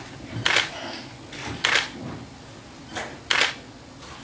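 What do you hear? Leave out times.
Camera shutter clicking.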